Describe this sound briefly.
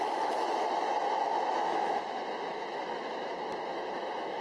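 Electric multiple-unit train running along a station platform, its motor whine rising slowly in pitch over a steady rushing hiss.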